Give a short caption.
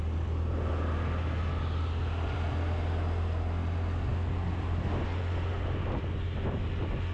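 Honda Dio scooter on the move: steady low wind rumble on the microphone over the scooter's running engine.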